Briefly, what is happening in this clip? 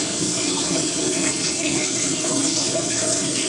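Steady sound of running, trickling water with small splashes, unbroken throughout.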